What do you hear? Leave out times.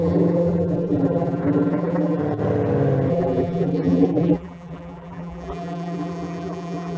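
A first-generation Ford GT pulls away and accelerates, its engine note rising.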